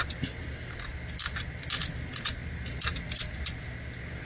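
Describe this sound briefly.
Pressure flaking flint with a hand-held flaker: sharp, irregularly spaced clicks as small flakes snap off the stone's edge, sometimes two or three in quick succession.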